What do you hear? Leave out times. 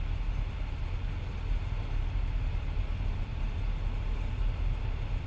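Motorcycle riding in traffic: steady engine and wind noise.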